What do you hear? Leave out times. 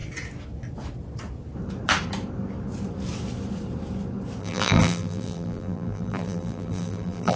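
Kitchen handling sounds: scattered sharp clinks and knocks of dishes and utensils.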